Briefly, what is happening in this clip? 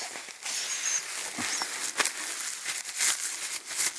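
Nylon pump sack rustling and crinkling in irregular handfuls as it is gathered and rolled down by hand, pushing air into an inflatable sleeping pad.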